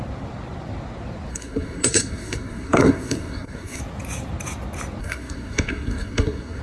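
Small nail-stamping tools being handled and set down on a work mat: a few light clicks, one sharp knock about three seconds in, then scattered soft taps.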